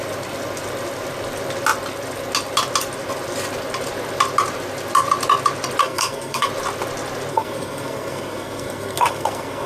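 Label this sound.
stirring pot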